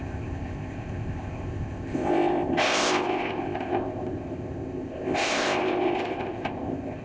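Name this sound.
car engine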